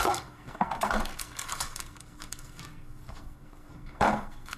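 Foil trading-card packs crinkling and rustling as they are picked up and handled, a run of short sharp crackles with the loudest about four seconds in.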